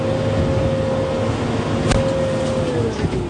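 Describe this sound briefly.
Kubota cab tractor's diesel engine running under load as the loader grapple works into a tree.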